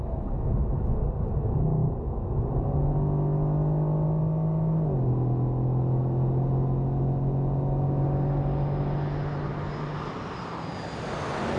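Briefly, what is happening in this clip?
V8 performance sedan engine at full throttle on a race track.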